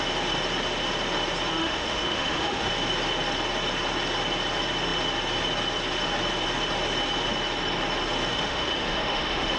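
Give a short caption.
Metal lathe running while a shop-made boring bar cuts inside the bore of a turned metal hub: a steady machining noise with a constant high whine.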